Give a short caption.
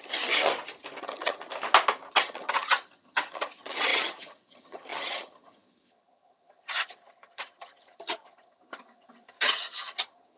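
Clattering and knocking as a plastic multi-drawer parts organizer and sheets of plywood are handled on a metal-topped table, in bursts with pauses between.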